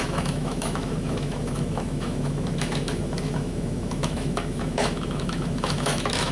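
Light, irregular clicks and taps of printed 3D puzzle pieces being handled and pressed into place on the model, the sharpest about five and six seconds in.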